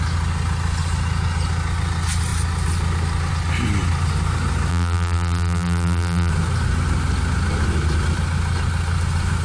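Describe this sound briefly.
Diesel engines of a Caterpillar excavator and dump trucks running steadily as a low rumble, with the trucks manoeuvring around the excavator and a few faint knocks.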